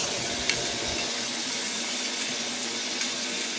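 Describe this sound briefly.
Chicken pieces in sauce sizzling in a frying pan while a spatula stirs and scrapes them, with small clicks throughout.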